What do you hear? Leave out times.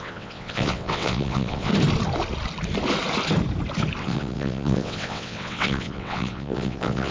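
Irregular knocks and bumps of gear and footsteps on a small fishing boat hull.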